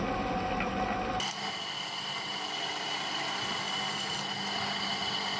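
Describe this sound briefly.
A drill press running a twist bit through a forged steel disc, cutting steadily with a constant high motor whine as the bit chews out curled steel swarf.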